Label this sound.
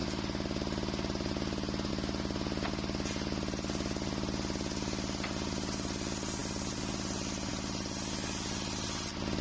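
circular saw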